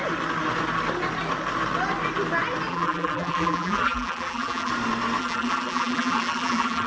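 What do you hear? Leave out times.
Electric countertop blender running, blending peaches, ice, champagne and condensed milk into a cocktail.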